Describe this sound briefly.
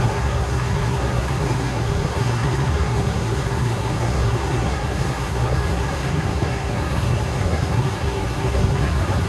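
Ultralight aircraft's engine and propeller running steadily with airflow noise, heard from inside the cockpit, through the landing flare, touchdown and rollout on the runway.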